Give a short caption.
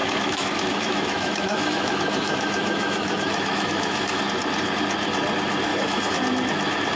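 Electric sewing machine running steadily at speed, its needle mechanism making a fast, even ticking rhythm.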